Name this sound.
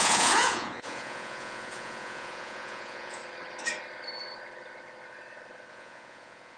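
impact wrench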